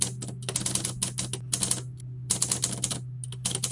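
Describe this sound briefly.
Manual typewriter being typed on: quick runs of sharp keystroke clacks, the type bars striking paper on the platen, broken by short pauses between words.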